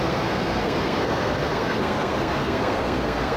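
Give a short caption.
Fast mountain river rushing over boulders, a steady roar of whitewater rapids.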